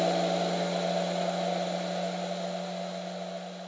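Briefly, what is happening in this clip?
Piano's closing chord left ringing and slowly dying away.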